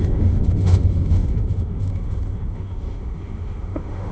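Low engine and road rumble heard from inside a car's cabin, growing steadily quieter as the car slows, with a single sharp click about a second in.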